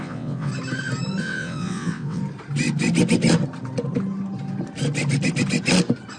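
Ozito cordless impact driver driving screws into pine boards: two bursts of rapid hammering, about two and a half seconds in and again about four and a half seconds in, each lasting about a second.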